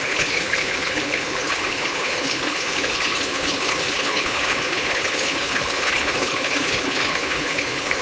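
Shrimp and crab frying in hot oil in a pan and a wok: a steady sizzle, with a soft knock near the end.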